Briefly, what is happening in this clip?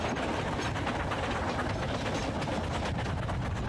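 Loud, steady rush of wind buffeting the microphone from a moving narrow-gauge steam train, with a dense crackle over the train's low running rumble.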